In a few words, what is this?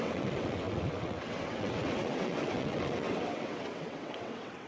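sea waves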